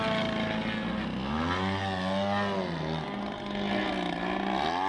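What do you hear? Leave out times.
Engines and propellers of two giant-scale Extra 330SC radio-control aerobatic planes flying overhead, their pitch rising and falling again and again as they throttle up and down through manoeuvres and passes.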